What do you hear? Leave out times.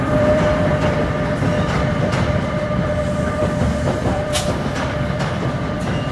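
NJ Transit electric commuter train pulling out and running away down the line, with a steady whining tone over the rumble of the wheels.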